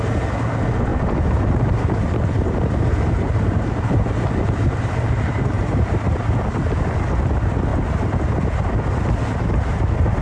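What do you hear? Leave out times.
Motorboat engine running steadily at speed while towing, with heavy wind buffeting the microphone and the rush of the churning wake.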